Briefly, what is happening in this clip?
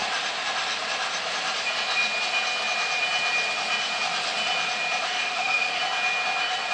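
O gauge model freight trains running on three-rail track: a steady rolling clatter of wheels and cars.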